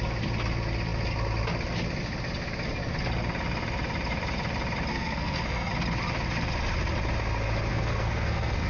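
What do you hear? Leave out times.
Diesel engines of a Sonalika DI 50 tractor and a JCB 3DX backhoe loader running steadily. The tractor's engine is working under load as it pulls a trolley heaped with earth.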